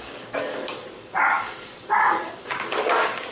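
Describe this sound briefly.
Scattered clicks and light rattles of small metal parts as gloved hands fit a battery-tender ring terminal under a motorcycle battery's terminal bolt.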